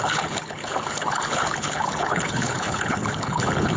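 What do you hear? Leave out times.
Water gurgling and trickling along the hull of a small sailing dinghy under way, a steady uneven wash with no let-up.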